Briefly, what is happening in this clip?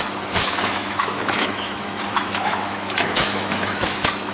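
Automatic folder-gluer for crash-lock-bottom corrugated boxes running. A steady mechanical hum sits under frequent, irregular clacks and knocks as the machine handles the cardboard blanks.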